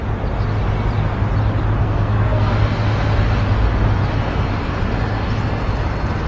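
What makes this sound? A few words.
traffic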